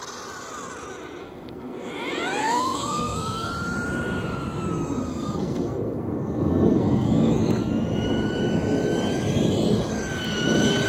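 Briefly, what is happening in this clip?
Radio-controlled cars' motors whining as they speed up and slow down, the pitch sweeping up and falling back again and again.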